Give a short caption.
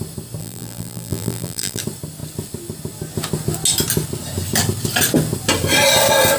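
Paratha frying in oil on a flat tawa, sizzling, while a steel spatula taps and scrapes against the pan.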